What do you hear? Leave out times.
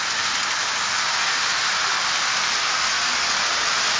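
Model steam locomotive and railway-gun car running on sectional track: a steady rattling hiss of the wheels and the locomotive's small motor.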